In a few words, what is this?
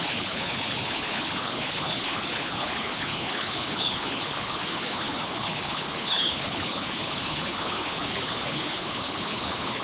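animal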